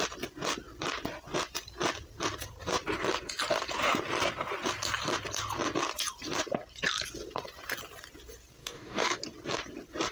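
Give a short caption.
Powdery matcha ice, crushed in a blender and frozen, being bitten and chewed.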